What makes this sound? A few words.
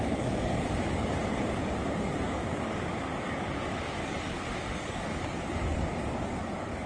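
ocean waves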